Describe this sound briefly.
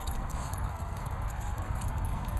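Small dogs moving about and sniffing on grass.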